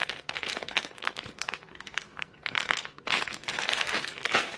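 Plastic candy bag crinkling as it is handled and squeezed in the hands: dense, irregular crackling.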